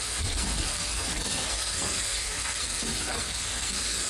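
Chicken sizzling faintly between two smoking-hot cast iron pans, a steady hiss.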